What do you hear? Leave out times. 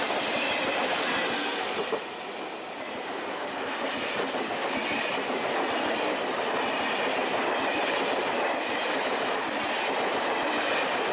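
A train passing close by at speed: a continuous rush of wheel and rail noise with a regular clickety-clack of wheels crossing rail joints.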